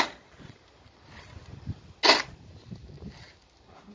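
A square-bladed shovel scraping into a dry cement and gravel mix, with two short, sharp scrapes: one right at the start and another about two seconds later.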